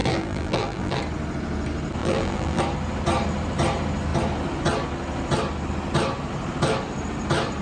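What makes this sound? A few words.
hammering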